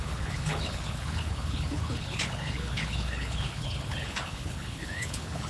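Caged quails giving short, high chirps, scattered irregularly over a steady low rumble.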